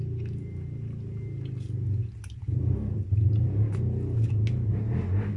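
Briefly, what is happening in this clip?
Close-miked chewing of a cheeseburger.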